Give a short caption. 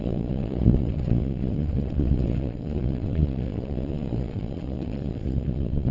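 Wind buffeting a helmet-mounted camera and the rumble of a mountain bike's tyres on dry dirt singletrack at riding speed: an uneven, continuous low rush that swells and eases as the bike moves over the trail.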